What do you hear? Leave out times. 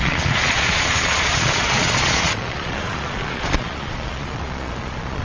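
Parking-lot traffic noise: a steady low engine rumble.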